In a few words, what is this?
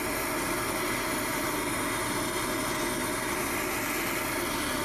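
blowtorch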